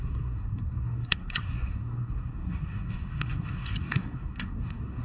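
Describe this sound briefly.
Hands working at a small plastic packet and dry twigs make scattered light crackles and clicks.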